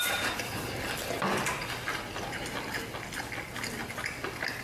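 Chopsticks clicking against a ceramic rice bowl, with one louder knock about one and a half seconds in and sparse small clicks otherwise.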